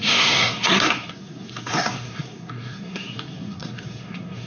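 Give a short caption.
Hard plastic Rhino-Rack roof-rack foot parts handled and fitted together by hand.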